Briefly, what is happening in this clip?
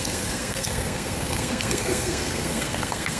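Scattered faint clicks and crackles from a long-tailed macaque handling and chewing food among dry leaves, a few at a time, over a steady hiss and a faint high pulsing tone.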